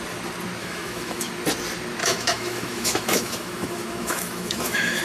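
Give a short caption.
A few scattered light clicks and knocks over a quiet background, from a wooden board and a snug-fitting PVC pipe being handled.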